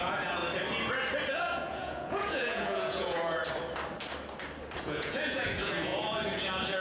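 A man talking indistinctly, with a run of sharp knocks from about two and a half to five seconds in.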